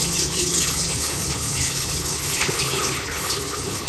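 Bathroom tap running steadily into a washbasin, with light splashing as hands scoop water to wash a face.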